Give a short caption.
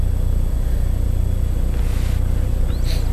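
Steady low hum with faint hiss, the background noise of a recording.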